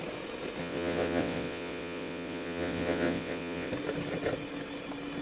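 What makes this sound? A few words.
hand mixer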